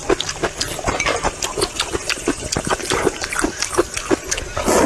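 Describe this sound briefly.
Close-miked eating of spicy rice noodles in broth.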